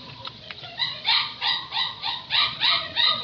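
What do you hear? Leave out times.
Puppy yipping and whining in fast strings of short, high calls, several bouts with pauses between.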